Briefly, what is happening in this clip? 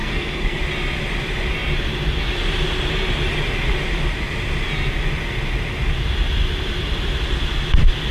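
Steady rush of airflow over an ASK 13 glider's canopy in flight, heard inside the cockpit.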